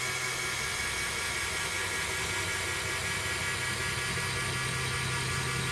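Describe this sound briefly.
LEGO Technic electric motor whirring steadily through its gears as it drives a linear actuator that raises the tipper linkage.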